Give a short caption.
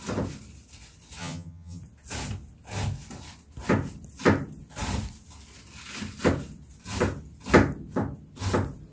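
Pomeranian puppies gnawing and chewing.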